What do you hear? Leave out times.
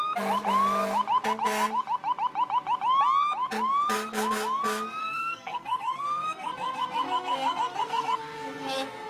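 Several fire engine sirens sounding at once as the trucks pass, mixing fast repeating yelps with long, slowly falling wails.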